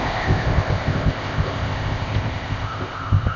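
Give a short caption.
CrossCountry Class 170 Turbostar diesel multiple unit running past as it comes into the platform: a steady engine hum and wheel-on-rail noise.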